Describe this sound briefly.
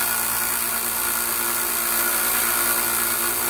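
Harbor Freight 1x30 belt sander running steadily while a hatchet's edge is ground on the belt.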